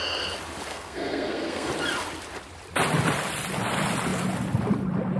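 Seaside ambience: sea and wind noise, changing in steps, with two faint steady high tones at the start and a sudden louder rush about two and a half seconds in.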